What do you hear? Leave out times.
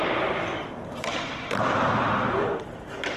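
Skateboards on smooth concrete: tails popping and boards landing with sharp clacks and thuds, over and over through a run of flip tricks, with wheels rolling between the impacts.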